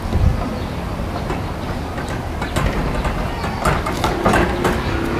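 Sliding door of an old streetcar being pushed along its track by hand, with a low rumble and several knocks, the loudest about four seconds in.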